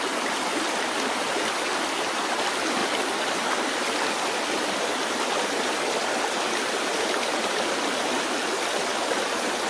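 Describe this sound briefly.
Shallow rocky stream rushing and babbling steadily over stones.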